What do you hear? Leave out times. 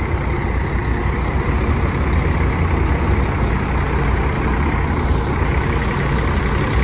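Diesel intercity coach engines running steadily as a double-decker coach pulls in to the platform: a low engine rumble with a steady high whine above it.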